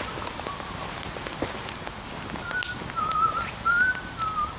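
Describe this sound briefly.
Wood campfire crackling with sharp scattered pops.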